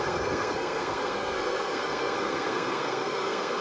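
Sanyo Campanetta 7-band radio's speaker giving a steady FM hiss. It cuts in suddenly and stays unchanged while the tuning dial is turned: the tuning has no effect on FM, which the owner suspects could be a tuning string issue.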